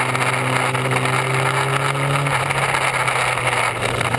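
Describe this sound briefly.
Motorcycle engine running on the move, heard from a bike-mounted action camera under heavy wind and road rush.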